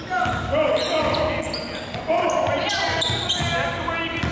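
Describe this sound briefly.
Overlapping voices of players and spectators talking and calling out in a large, echoing gym, with basketballs bouncing on the hardwood court.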